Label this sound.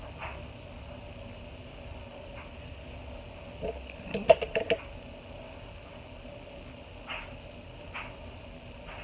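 clicks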